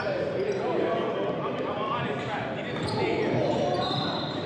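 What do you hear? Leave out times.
Basketball being dribbled on a hardwood gym floor, with sneaker squeaks and indistinct shouts from players, all echoing in a large gym.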